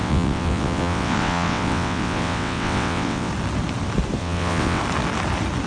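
Torrential gota freda downpour pouring onto standing floodwater: a steady dense rushing hiss, with wind gusting over the microphone as a low irregular rumble.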